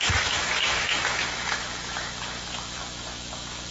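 Scattered hand claps from a congregation, thinning out and dying away within the first two seconds, then near silence with a faint steady hum.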